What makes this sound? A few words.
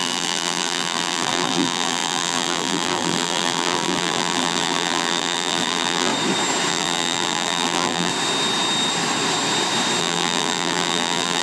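jet engine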